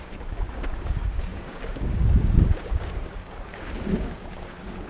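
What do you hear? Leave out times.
Small waves of choppy lake water lapping and splashing against a rock shore, with wind gusting over the microphone in uneven low rumbles.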